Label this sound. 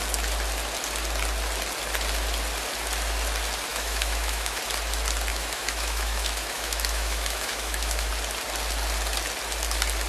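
rain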